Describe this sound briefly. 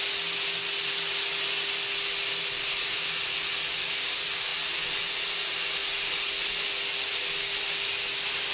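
CNC router spindle spinning a 3D-printed impeller fan on its collet at about 24,000 rpm: a loud, steady rush of air with a constant whine underneath.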